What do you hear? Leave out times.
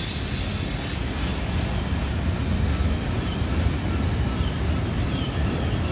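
Freight train's cars rolling down the grade through a sharp curve: a steady low rumble of steel wheels on rail.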